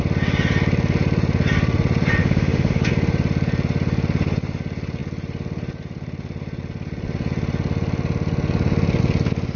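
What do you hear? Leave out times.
Lawn tractor's small engine running steadily at idle, with a metal logging chain rattling now and then as it is wrapped around a log.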